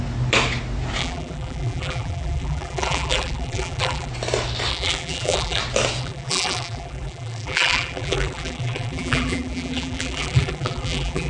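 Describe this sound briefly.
Scissors cutting a paper plate in short, irregular snips, faint, with the paper rustling as it is handled. A steady low hum sits underneath.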